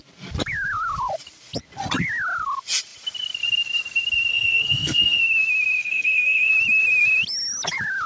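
Oxy-propane cutting torch cutting through steel: a hissing jet with a steady high whistle lasting several seconds, a few short whines that drop in pitch, and occasional sharp pops.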